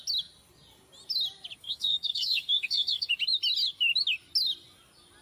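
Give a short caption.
Kecial kuning (Lombok yellow white-eye, a Zosterops) singing.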